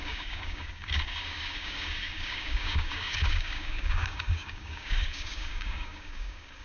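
Wind rumbling on a helmet-mounted GoPro's microphone as a mountain bike rolls fast downhill over rocky trail, with scattered sharp knocks and rattles from the tyres and bike hitting rocks, the loudest a little past two and a half seconds in.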